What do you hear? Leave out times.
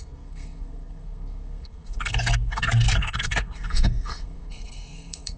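Computer mouse clicks and a short burst of keyboard typing.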